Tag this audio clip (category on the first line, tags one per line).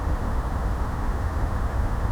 Soundscapes > Nature
alice-holt-forest
natural-soundscape
phenological-recording